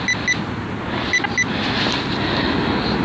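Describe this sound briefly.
Metal detector beeping over a buried metal target: runs of short, high beeps, quick and repeated in several clusters, each run signalling metal in the hole.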